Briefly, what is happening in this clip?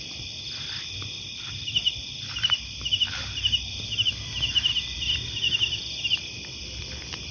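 Night crickets chirping in quick clusters of short pulses over a steady high drone of insects, with a low wind rumble underneath.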